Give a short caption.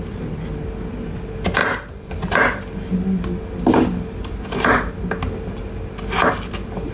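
Kitchen knife cutting peeled potatoes into chunks on a wooden chopping board.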